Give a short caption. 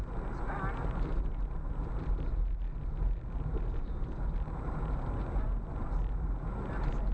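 A car driving at low speed, heard from inside the cabin: a steady low rumble of engine and tyres on the road. Faint voices come through now and then.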